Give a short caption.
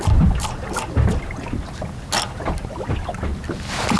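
Water slapping and lapping against the hull of a small boat at anchor, with a few low thumps and many light clicks and knocks from the boat and gear.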